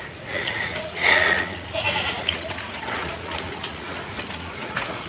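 A farm animal bleating: two short calls about a second and a half apart, over a steady low background.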